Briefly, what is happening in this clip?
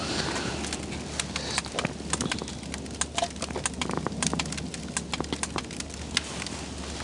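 Wood campfire crackling, with many sharp irregular pops and snaps over a faint steady low hum.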